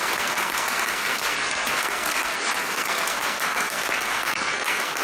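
Audience applauding, many people clapping at once in a steady, dense clatter.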